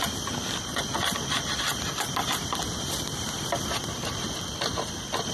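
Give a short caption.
Knife shaving bark off a green wooden pole, making irregular scraping strokes and sharp clicks. A steady high insect trill runs underneath.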